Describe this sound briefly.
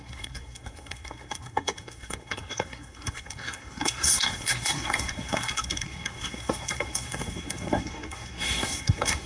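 Light clicks and clinks of utensils against dishes during a meal, scattered and irregular.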